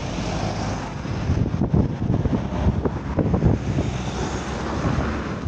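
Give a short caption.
Road traffic passing close by, with wind buffeting the microphone.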